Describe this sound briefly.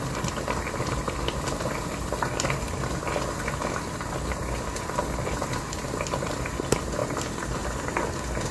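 Water boiling steadily in a steamer pot: a continuous bubbling hiss with scattered small pops.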